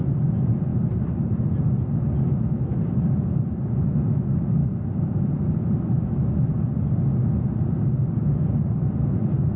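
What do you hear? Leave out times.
Steady low rumble of a jet airliner cabin at cruise altitude: engine and airflow noise heard from inside the cabin, unchanging throughout.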